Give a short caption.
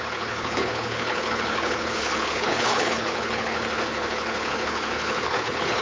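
Automated side-loader garbage truck's engine running steadily while its hydraulic arm lifts a wheeled cart.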